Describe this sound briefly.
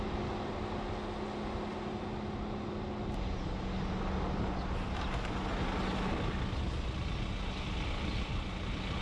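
Bus engine idling.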